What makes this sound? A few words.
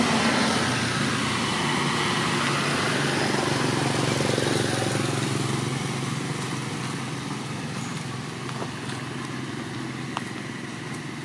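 vehicle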